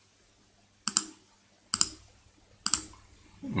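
Three sharp computer mouse clicks about a second apart, each a quick double click-clack of press and release, setting the corner points of a polygonal lasso selection in Photoshop.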